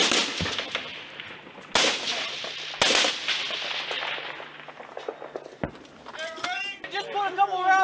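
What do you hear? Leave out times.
Small-arms gunfire in a firefight: irregular single rifle shots and quick clusters of shots, each a sharp crack echoing off the surrounding mud walls.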